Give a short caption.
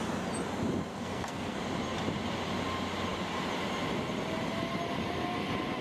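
Korail O-Train electric multiple unit pulling out of the station and running past.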